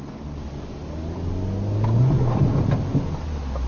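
Car engine accelerating from a near stop, heard from inside the cabin, rising in pitch over the first couple of seconds and loudest about halfway through.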